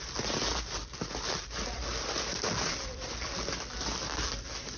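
Clear plastic packaging crinkling and rustling as hands pull an item out of its bag, with one louder, sharp crackle about two and a half seconds in.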